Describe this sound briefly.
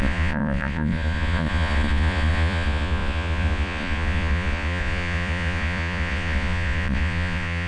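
Steady low rumble of wind and churning wake at a cruise ship's stern.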